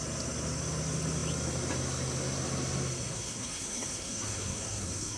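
Steady high drone of insects, with a low hum underneath that drops away about three seconds in.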